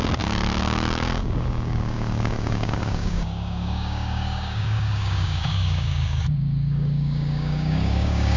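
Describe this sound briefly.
KTM 790 Duke's parallel-twin engine, heard from on the bike, pulling hard up through the revs and easing off the throttle for bends, its pitch climbing and falling several times.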